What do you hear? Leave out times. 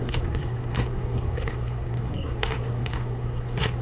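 Plastic speed cube being turned fast in the hands: quick, irregular clacks and clicks as its layers are twisted. A steady low hum runs underneath.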